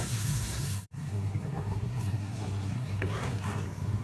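Wooden spatula stirring chunks of cooked beef through thick masala in a non-stick pan, with small scrapes and clicks over the sizzle of the frying. A steady low hum runs underneath. The sound breaks off for an instant about a second in, and the sizzle is fainter after the break.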